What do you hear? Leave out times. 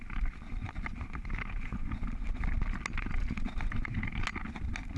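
Mountain bike rolling fast down a dirt singletrack: a steady rumbling noise of the ride, broken by frequent sharp clicks and rattles as the bike jolts over bumps and roots.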